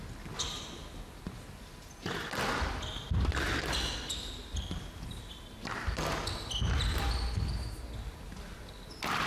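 Squash rally: the ball is struck by rackets and hits the walls of a glass court in a series of sharp, echoing knocks at uneven intervals, with a few brief shoe squeaks on the court floor.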